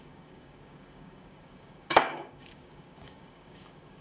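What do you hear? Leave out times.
Hands mixing sliced cucumber and shredded crab sticks in a stainless steel mixing bowl: soft rustling and many small ticks, with three sharp metallic knocks against the bowl.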